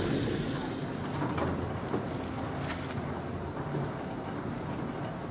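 Waterwheel-driven flour mill machinery running with a steady low rumble, and a couple of faint clicks.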